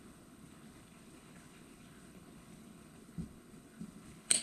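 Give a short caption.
Sandwiches frying in a cast-iron skillet with a faint, steady sizzle.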